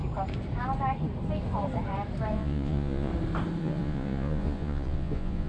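Low steady rumble inside an airliner cabin, with other passengers' voices in the background during the first half. A steady low hum joins in for about two seconds midway.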